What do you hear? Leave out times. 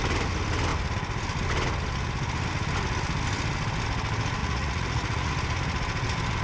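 Go-kart engines idling on the starting grid, heard close up from the kart carrying the microphone.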